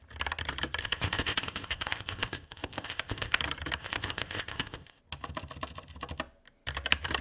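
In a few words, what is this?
mechanical keyboard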